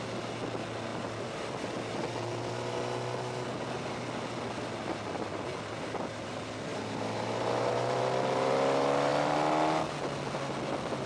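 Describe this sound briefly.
Onboard sound of a Suzuki GSX-R 1000's inline-four engine under a steady rush of wind, the revs rising in several pulls as it accelerates.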